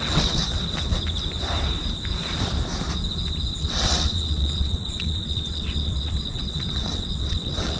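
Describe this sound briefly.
Night insects trilling: one steady high trill.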